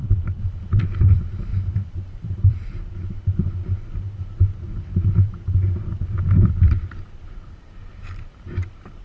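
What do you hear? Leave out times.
Handling noise on a GoPro on a snowmobile.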